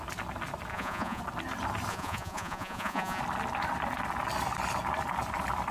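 Pot of doenjang-jjigae (soybean-paste stew) boiling, a steady dense crackle of bubbling.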